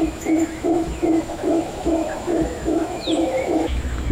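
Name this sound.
howler monkey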